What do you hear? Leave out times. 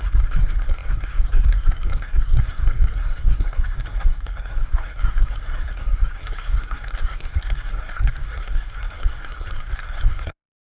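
Wind buffeting the microphone of a rider-mounted camera while Icelandic horses run through shallow water on wet sand, with hooves splashing: a dense low rumble with many sharp knocks.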